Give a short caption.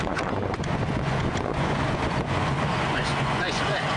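Wind buffeting the microphone of a camera carried on a moving bicycle riding into a headwind, mixed with road traffic, over a steady low hum.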